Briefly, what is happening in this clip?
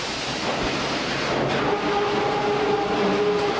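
Sawmill machinery running: a steady clattering din.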